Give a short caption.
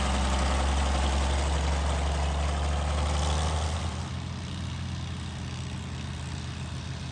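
Vintage Caterpillar motor grader's engine running steadily.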